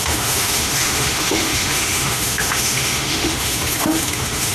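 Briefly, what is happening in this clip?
Cabbage, carrots and potatoes cooking in a large aluminium pot, a steady sizzling hiss. Scattered light clicks and knocks come from a wooden spatula stirring and from pieces of vegetable dropping in.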